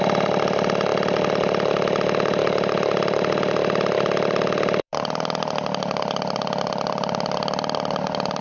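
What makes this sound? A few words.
model aircraft engine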